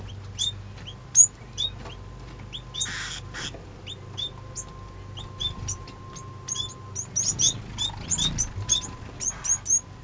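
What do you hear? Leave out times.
Aviary finches chirping continually with many short, high calls, some in quick runs. A few brief wing flutters come through as birds fly about.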